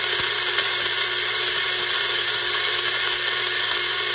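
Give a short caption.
Small electric blade grinder running continuously while grinding dry wheat berries into flour: a steady high motor whine over grainy grinding noise.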